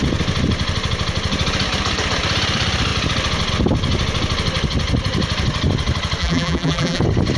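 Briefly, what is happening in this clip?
Piaggio MP3 400 scooter's water-cooled four-stroke single-cylinder engine idling steadily.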